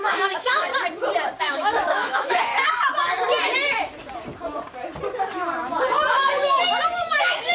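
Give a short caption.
Many children's voices chattering over one another, a continuous overlapping babble of kids talking and calling out with no single clear speaker.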